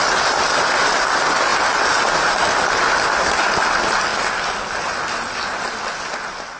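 Audience applauding, the clapping fading a little and then cutting off abruptly about six and a half seconds in.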